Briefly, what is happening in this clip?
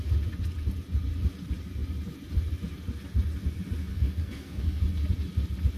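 Eggs and slices of meat sizzling in a skillet on a propane camp stove, over a steady low hum.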